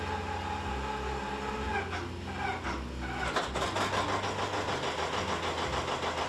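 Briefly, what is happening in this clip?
John Deere 720 Diesel tractor being started: its four-cylinder gasoline pony motor screams at high speed.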